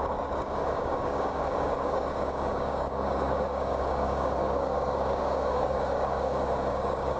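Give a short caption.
A car driving on the road: a steady engine drone under loud tyre and road noise.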